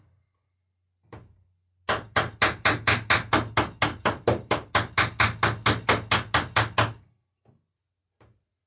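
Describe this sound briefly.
Small hammer peening rivets on the lapped planking of a wooden dory.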